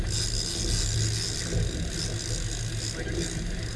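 Twin Suzuki 200 outboard motors idling with a steady low hum, under a hiss of water and wind.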